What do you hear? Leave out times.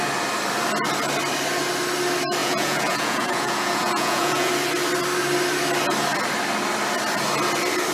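Hoover Preferred upright vacuum with a single-row brush roll running steadily while pushed over carpet. Its rebuilt motor now has the missing washer fitted between the fan and the front bearing, so the fan no longer rubs the housing and there is no grinding.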